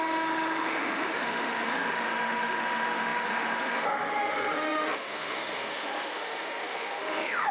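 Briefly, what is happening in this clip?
Shop vacuum running steadily.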